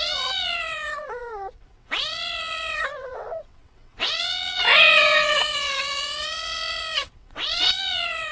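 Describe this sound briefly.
A cat meowing over and over.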